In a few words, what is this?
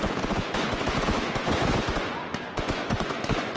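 fireworks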